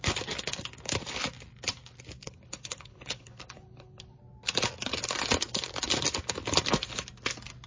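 Metallic foil blind-box bag crinkling as it is snipped open with scissors and handled, then more crinkling and rustling as it is pulled apart and the figure taken out, with a short lull about three and a half seconds in.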